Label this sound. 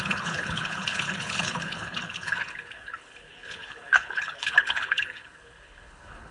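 water tap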